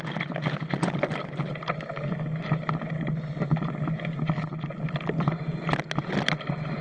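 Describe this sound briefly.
Mountain bike riding fast down a dirt singletrack: a steady low tyre and wind rumble with frequent sharp knocks and rattles as the bike hits roots and bumps.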